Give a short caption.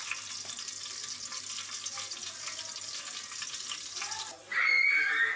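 Sliced onions and cumin seeds frying in hot oil in an aluminium pot.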